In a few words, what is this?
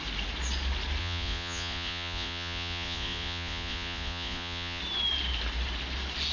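birds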